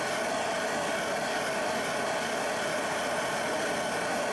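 A hand-held gas torch burning with a steady rushing noise, its flame heating the bushing in a 1996 Lincoln Town Car front control arm. The torch is shut off near the end and the noise stops suddenly.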